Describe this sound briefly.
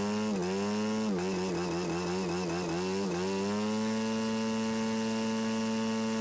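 Single-cylinder ASP Magnum SC 180 two-stroke model aircraft engine, converted to petrol, running with its propeller. The throttle is opened and closed again and again, the engine rising and falling in speed.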